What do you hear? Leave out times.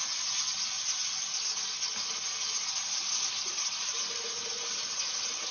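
Water running from a sink tap onto a glass coffee carafe being rinsed, the splashing swelling louder at times as the carafe fills.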